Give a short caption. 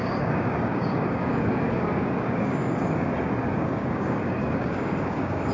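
Steady outdoor background hum.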